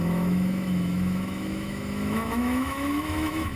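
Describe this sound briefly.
Duramax LBZ 6.6-litre V8 turbodiesel pickup driving, heard from the truck bed.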